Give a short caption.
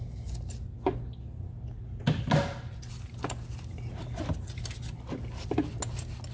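Small metal clicks and taps as a 10 mm open-end wrench is repeatedly repositioned on a car battery's positive terminal clamp nut, loosening it a little at a time.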